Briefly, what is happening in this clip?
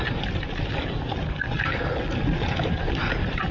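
Wind rumbling on the microphone while riding a road bike, with a few short, faint high chirps scattered through.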